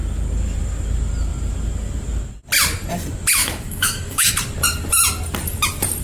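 A toddler's squeaky shoes squeaking with each step, short shrill chirps about two a second once the walking starts a little under halfway through. Before that only a faint steady low hum.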